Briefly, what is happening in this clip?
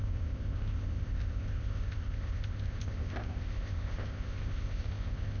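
New Holland mini excavator running steadily under load, a deep engine hum with a higher hydraulic whine that shifts in pitch a few times as the arm and bucket work.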